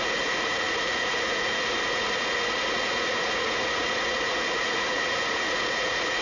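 Search-and-rescue helicopter's turbine engine and rotor running steadily, heard from inside the cabin, with a steady high turbine whine over a loud wash of engine and air noise.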